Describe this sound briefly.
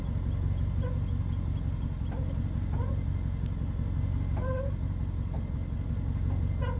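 Ford F-250 Super Duty pickup's diesel engine idling steadily, left running to let exhaust-gas and transmission temperatures come down after heavy hauling before shutdown.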